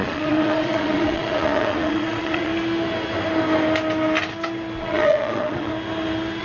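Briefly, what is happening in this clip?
Russell Hobbs hand-held stick blender puréeing soup in a steel pot.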